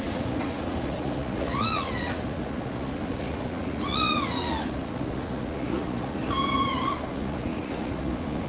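A cat meowing three times, short high-pitched meows about two seconds apart, each rising then falling in pitch.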